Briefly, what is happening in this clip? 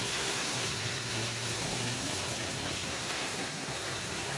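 Swollen, fast-flowing floodwater of a river rushing steadily, an even wash of water noise.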